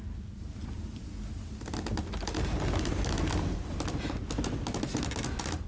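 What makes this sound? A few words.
clicking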